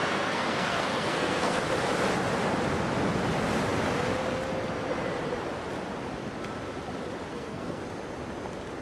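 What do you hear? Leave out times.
Ocean surf.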